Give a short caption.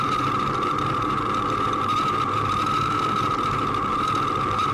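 Motorcycle engine running at a nearly steady pitch, heard through a camera mounted on the moving bike.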